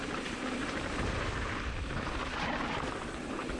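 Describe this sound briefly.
Wind buffeting a GoPro HERO9's microphone on a fast mountain-bike descent, mixed with the tyres rolling over dirt and loose stones and the bike rattling over bumps.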